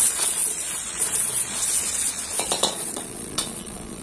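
Chili, shallot and garlic paste sizzling in oil in a hot wok, a metal spatula scraping and knocking against the pan as it stirs; this is the spice paste being sautéed until fragrant. The stirring eases about three seconds in, leaving a quieter sizzle with one more sharp knock.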